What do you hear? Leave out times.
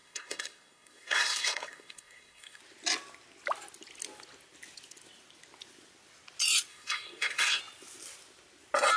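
Chef's knife rapidly slicing garlic cloves on a wooden chopping board.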